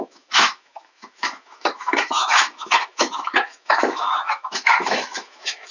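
Cardboard packaging being handled as a box is opened: the outer sleeve slid off and the inner box's lid and flaps lifted, giving an irregular series of short scrapes and rustles.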